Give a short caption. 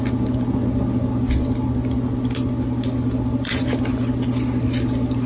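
A few light clicks and ticks from clothing being handled.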